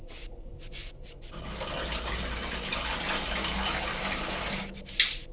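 Water running from a tap for a few seconds, starting about a second in and stopping about four and a half seconds in.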